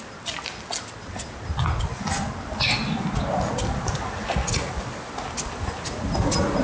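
Scattered small clicks and rustles with an uneven low rumble from about one and a half seconds in: handling noise of a hand-held camera carried while walking. A brief high chirp sounds about two and a half seconds in.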